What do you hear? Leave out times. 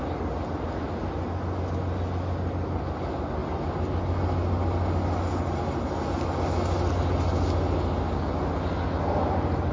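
Steady low drone of a Japan Coast Guard patrol vessel's engines as it passes across the water, with a few brief swells of louder noise.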